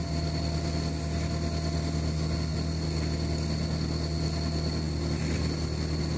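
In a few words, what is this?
diesel engine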